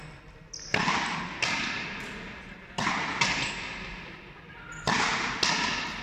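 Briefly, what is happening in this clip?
Frontenis rally: a rubber ball cracking off stringed rackets and smacking the front wall, each hit ringing out in the large frontón hall.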